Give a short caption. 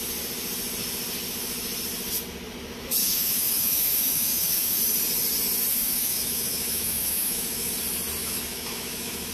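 Compressed-air paint spray gun hissing as paint is sprayed onto a mini bus body, mostly in long steady passes.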